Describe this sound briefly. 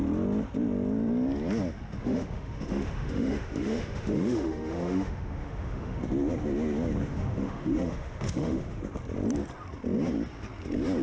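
Enduro dirt bike engine being ridden hard on a trail, revving up and dropping back again and again as the throttle is worked through the turns, with a few sharp clicks along the way.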